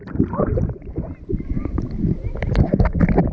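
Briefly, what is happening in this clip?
Water rushing and gurgling around a GoPro camera plunged underwater, heard muffled and full of bumps and bubbling.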